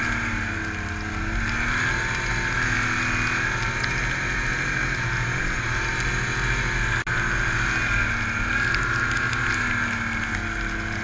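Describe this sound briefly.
Ski-Doo MXZ Renegade 1200 4-TEC snowmobile's four-stroke engine running under load through deep powder, its pitch rising and falling over and over with the throttle, over a steady rushing hiss.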